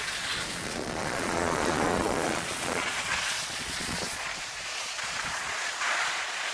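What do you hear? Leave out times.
Skis hissing and scraping over packed snow in swelling waves, with wind buffeting the microphone in low gusts.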